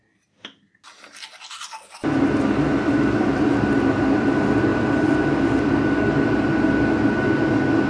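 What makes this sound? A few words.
electric motor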